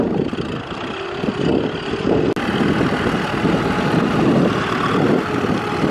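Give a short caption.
Kubota M6040SU tractor's diesel engine running steadily under load as it drives through deep mud.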